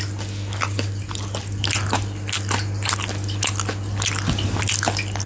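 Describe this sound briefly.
Close-up crunching and chewing of something dry and crumbly.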